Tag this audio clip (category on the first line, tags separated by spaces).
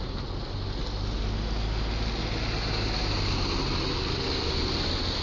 Sound effects > Vehicles
bus transportation vehicle